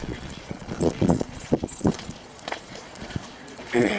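Footsteps on a concrete sidewalk while walking a small dog on a leash: a string of irregular short knocks and scuffs.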